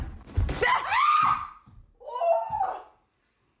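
A few sharp thumps, then a woman screams in fright with a loud rising scream, followed by a second, shorter cry.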